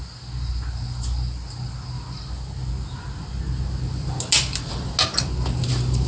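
Bonsai cutters snipping through dry dead twigs of a santigi bonsai: two sharp snaps a little under a second apart past the middle, followed by a few fainter clicks of twigs.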